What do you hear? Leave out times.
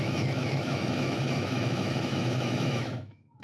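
Electric mini chopper running as it purées dates and raisins with honey and water.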